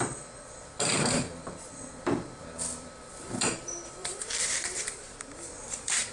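Cut board strips and a cordless circular saw being handled and set down on a board-topped table: a series of knocks and clatters, the loudest about half a second in, with the saw's motor off.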